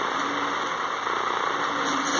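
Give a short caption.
A steady background hum, with a few faint rustles and clicks of crepe paper being handled as thread is tied around the gathered base of a paper flower.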